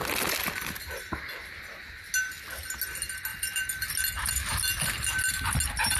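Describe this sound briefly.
A border collie panting rapidly in short, quick breaths.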